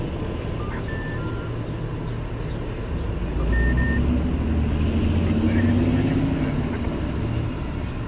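Heavy diesel vehicle engines running, a bus pulling away and BeLAZ haul trucks. The engine note swells and rises in pitch about three and a half seconds in, then eases off near the end, with a few brief high beeps early on.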